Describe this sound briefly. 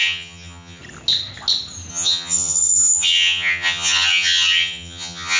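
A flock of Asian glossy starlings calling, an overlapping mix of sharp, high whistles, some of them gliding, and squeaky, harsh chatter that comes in rapid bursts.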